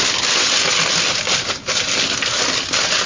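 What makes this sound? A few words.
aluminum foil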